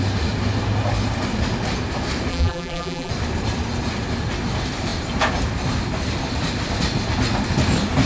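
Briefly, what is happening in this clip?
Ore freight train's covered hopper wagons rolling past, wheels clacking over the rail joints.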